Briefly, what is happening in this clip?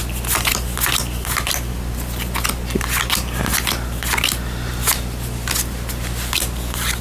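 Yu-Gi-Oh trading cards being handled and sorted by hand.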